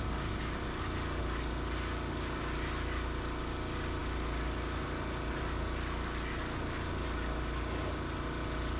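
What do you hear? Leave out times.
An engine running steadily at one speed, a constant hum of several even tones.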